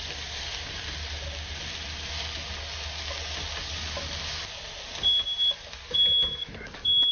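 Stir fry sizzling in a hot pan, cutting off about four seconds in. Then a smoke alarm sounds three short, high beeps, set off by the cooking smoke, with a few knocks around them.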